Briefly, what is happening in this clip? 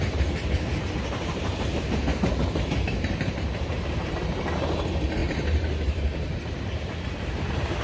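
Freight cars of a mixed freight train rolling past, tank cars and a covered hopper: a steady, loud rumble with the clickety-clack of steel wheels over the rail joints.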